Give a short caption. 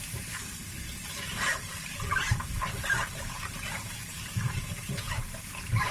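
Tap water running into a stainless steel bowl in a metal sink while hands rub and slosh soaked shiitake mushrooms in it.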